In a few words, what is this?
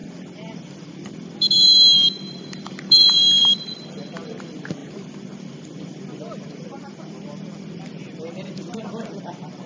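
whistle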